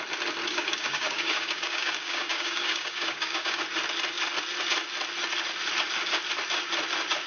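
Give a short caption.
Countertop blender with a glass jar running steadily at speed, pureeing a thick mixture of food into a smooth liquid.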